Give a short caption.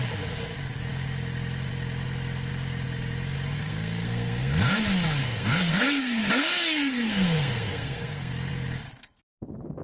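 Yamaha XJ6 Diversion F's 600 cc inline-four on its stock exhaust, idling and revved in repeated quick throttle blips that rise and fall back to idle, in three bunches with steady idle between.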